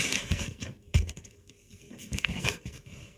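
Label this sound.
pencil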